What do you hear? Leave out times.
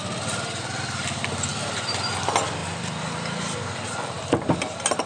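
A small engine running steadily.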